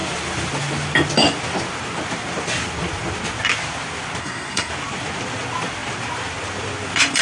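Metal clinks of aluminium cookware: a handful of sharp knocks, loudest a pair about a second in. Near the end comes a double clatter as the aluminium lid is set down on the wok.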